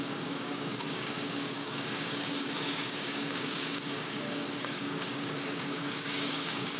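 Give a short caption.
Slices of meat sizzling in a frying pan over a gas burner, a steady hiss, with a steady low hum underneath.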